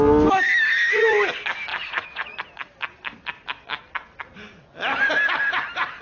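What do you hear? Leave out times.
Motorcycle engine revving.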